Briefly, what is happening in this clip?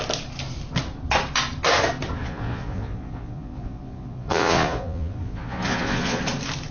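Wrapping being cut and pulled off a metal Upper Deck Premier hockey card tin, with scattered sharp clicks and crackles of plastic and tin as the box is opened.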